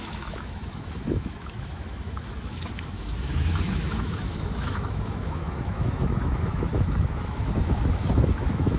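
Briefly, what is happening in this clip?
Wind buffeting the microphone of a camera filming from a moving car, over a low road-noise rumble.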